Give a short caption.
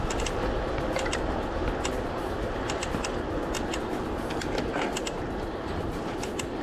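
Riding noise from a road bike picked up by a handlebar camera: a steady rumble of wind and tyres on asphalt.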